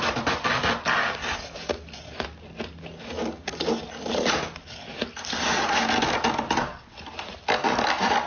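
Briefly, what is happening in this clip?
Thick freezer frost being scraped and scooped up, and crisp frost being bitten and chewed, in dense runs of short crunches that swell louder in stretches.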